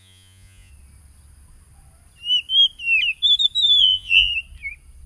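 Oriental magpie-robin (kacer) singing one loud whistled phrase of quick gliding, warbling notes, starting about two and a half seconds in and lasting about two and a half seconds.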